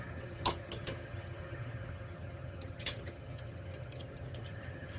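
Light clicks and clatter of clothes hangers being handled on a clothing rack: three quick clicks about a second in and two more about three seconds in, over a faint steady hum.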